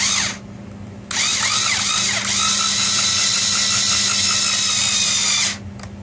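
A small electric motor, a powered string winder turning a guitar tuning peg, whirs briefly, then about a second in runs for about four seconds with a steady whine after spinning up.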